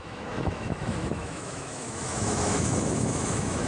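Embraer ERJ-145-family regional jet passing low on approach with its gear down, its rear-mounted turbofan engines giving a low rumble with a high hiss that rises and grows louder about two seconds in. Wind noise on the microphone.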